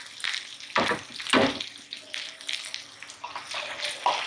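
Vegetables and egg sizzling in a hot frying pan as the beaten egg yolk is poured over them. Three sharp taps come in the first two seconds, about half a second apart.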